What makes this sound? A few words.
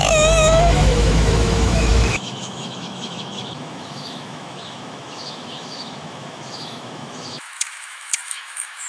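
parrot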